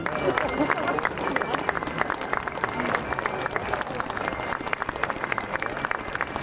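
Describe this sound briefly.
Crowd of spectators applauding.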